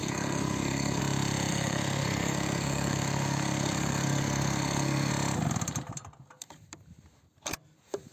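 Small portable petrol generator running steadily, then stopping about five and a half seconds in, its drone dying away within a second. A few sharp clicks follow.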